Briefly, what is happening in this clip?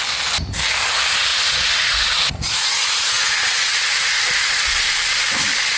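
Thick steak sizzling in hot oil in an iron frying pan over a campfire.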